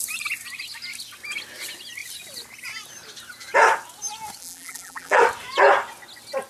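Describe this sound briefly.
Backyard chickens clucking.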